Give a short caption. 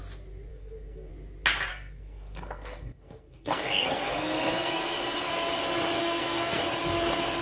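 Electric hand mixer beating sugar into whipped eggs.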